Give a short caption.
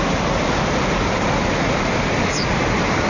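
Steady rushing of a forest stream.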